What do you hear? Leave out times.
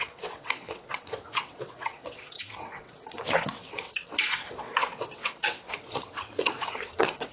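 Close-miked eating sounds of kimchi and pork stew: wet chewing and smacking, with chopsticks and a wooden spoon clicking against bowls.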